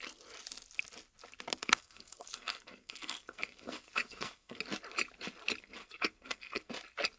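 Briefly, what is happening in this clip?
Close-miked crunching and chewing of Kyochon Honey Combo fried chicken: crisp glazed skin crackling bite after bite, with two brief pauses.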